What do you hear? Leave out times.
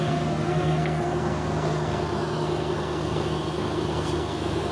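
CAT 305.5E mini excavator's diesel engine running steadily while it tracks and works its hydraulic bucket and thumb, with a few sharp metal clanks.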